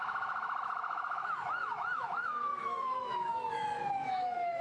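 Emergency vehicle siren, starting suddenly with a rapid warble, then three slower rising-and-falling wails, then a single long tone falling steadily in pitch.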